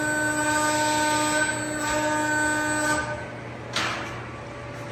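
8-ft 145-ton CNC servo press brake whining steadily as its ram makes a bend; the whine stops about three seconds in, and a short sharp noise follows about half a second later.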